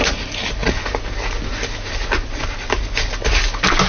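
Hands handling small objects on a workbench: a sharp knock right at the start, then light scattered clicks and rustles.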